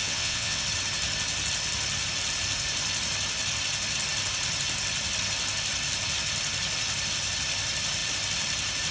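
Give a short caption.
LEGO Technic electric motor spinning a model Zero fighter's propeller and working its control surfaces through plastic gears.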